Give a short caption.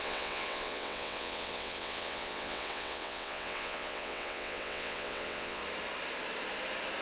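Wind and road noise inside a moving vehicle: a loud, steady rushing hiss with the engine running underneath.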